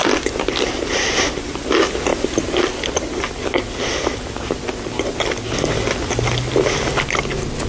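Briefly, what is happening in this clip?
Close-up biting and chewing of a blueberry pancake-wrapped sausage: wet mouth sounds broken by sharp clicks.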